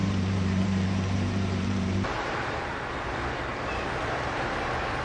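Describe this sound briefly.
Outdoor city street sound: a steady low hum.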